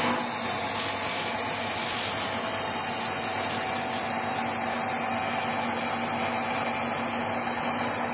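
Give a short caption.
An old table saw running and ripping a wooden board lengthwise along its fence: a loud, steady whine from the motor and blade over the noise of the cut.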